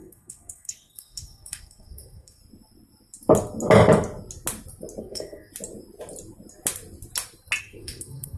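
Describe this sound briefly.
Oil in a frying pan crackling as it heats up.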